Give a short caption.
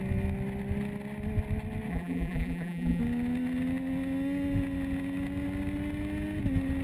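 Triumph Street Triple's 675 cc inline-three engine running hard on a racetrack, heard from the bike itself.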